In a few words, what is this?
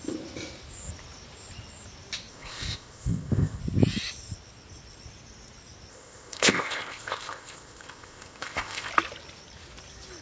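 fish splash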